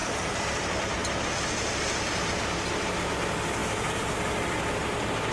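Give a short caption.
Heavy diesel engines of an excavator and a dump truck running steadily while the excavator loads the truck.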